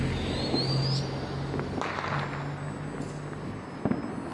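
A vehicle's engine hum dying away down the street over a few seconds, with a brief rising whistle in the first second and two sharp pops about two seconds apart, the first one louder.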